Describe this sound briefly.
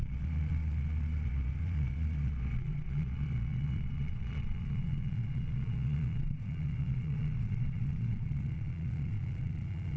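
Motorcycle engine running steadily while cruising on the road.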